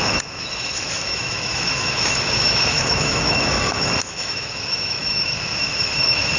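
Steady outdoor background rumble and hiss with a constant high-pitched whine. It is broken twice by a sharp click, after which the noise drops and slowly swells back up.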